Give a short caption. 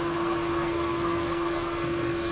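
Samsung POWERbot robot vacuum running: a steady motor hum with one strong droning tone.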